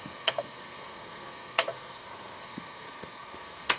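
Three short, sharp clicks of a computer pointer button, each a quick press-and-release, spread out over a few seconds, over a faint steady background hum.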